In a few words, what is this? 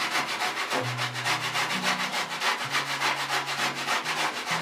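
grater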